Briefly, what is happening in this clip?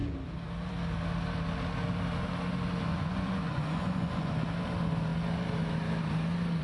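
Off-road 4x4 engines working hard up a steep dirt climb, the revs rising and falling as the driver works the throttle.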